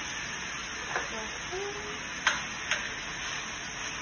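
Mixed vegetables and corn sizzling steadily in a skillet. A spoon stirring them clicks against the pan twice, about two and a half seconds in.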